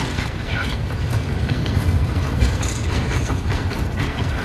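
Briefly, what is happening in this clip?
Covered hopper cars of a freight train rolling past close by: a steady low rumble of steel wheels on rail, with frequent clanking knocks and a few brief high squeals.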